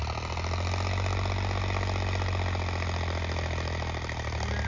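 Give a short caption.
John Deere tractor's diesel engine running under load while pulling a tine cultivator through ploughed soil. The engine note is steady.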